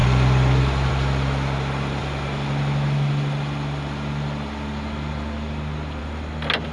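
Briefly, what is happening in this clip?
A military cargo truck's diesel engine running as the truck drives past and away, its tyres swishing through shallow flood water on the road.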